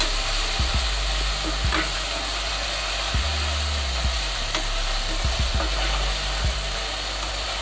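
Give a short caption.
Sliced onions sizzling as they fry in an aluminium pressure cooker, stirred with a steel ladle that scrapes and clicks against the pan now and then.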